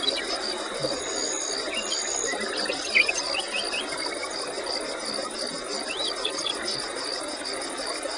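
Outdoor insect chorus of crickets or katydids trilling in a steady, even pulse, with a few short high chirps scattered through it.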